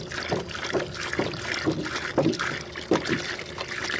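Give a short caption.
Water pouring from a plastic gallon jug into a collapsible fabric tub already part-filled with water: a steady splashing stream broken by many short, irregular glugs as air bubbles back into the jug.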